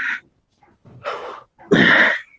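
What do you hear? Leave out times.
A man breathing hard during mountain climbers.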